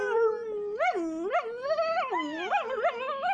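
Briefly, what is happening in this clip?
Beagle-mix dog 'talking': a long run of whining, howling calls that swoop up and down in pitch.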